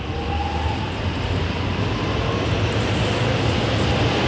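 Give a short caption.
Alstom X'Trapolis 100 electric train accelerating: a motor whine rises in pitch over a rumble that grows steadily louder.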